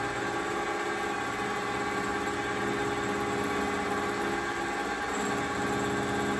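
Sieg SX2.7 bench mill running at about 1,020 RPM, a steady hum made up of several tones, as its 3/4-inch end mill is fed into an aluminum bar and only just begins to cut.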